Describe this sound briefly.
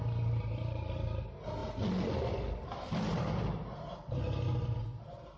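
Lion roaring: about five long, deep roars one after another.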